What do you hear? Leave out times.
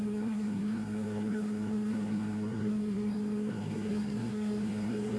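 Speedboat engine running under way.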